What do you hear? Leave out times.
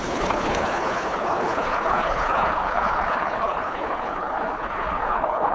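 BMW iX electric SUV passing at speed: tyre and road noise with no engine note, swelling as it passes and fading as it drives away.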